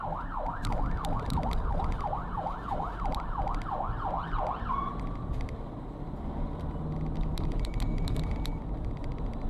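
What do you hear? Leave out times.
Ambulance siren heard from inside the responding ambulance.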